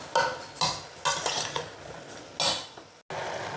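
Metal spoon stirring corn kernels and sliced mushrooms in a stainless steel pot, with several sharp clinks of the spoon against the pot's sides.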